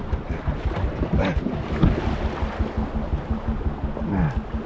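A loaded canoe scraping and knocking over the stony bed of a very shallow creek, with water rippling over the rocks. There are a few sharper knocks, about one and a half seconds in and again near the end, and some wind noise on the microphone.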